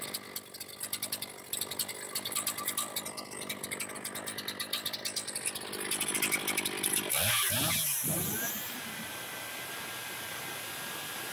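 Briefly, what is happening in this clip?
Stihl MS 460 Magnum two-stroke chainsaw idling with a rapid even beat.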